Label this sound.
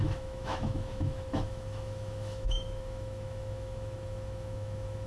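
mechanic handling parts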